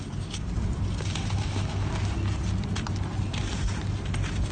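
Chunks of dry, compacted clay soil being crushed and crumbled in the hands: a steady grainy crunching and trickling of dust, with a few sharp cracks as pieces snap. A steady low hum runs underneath.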